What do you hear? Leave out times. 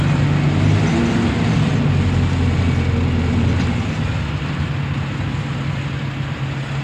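2-ton diesel truck engine heard from inside the cab, running steadily.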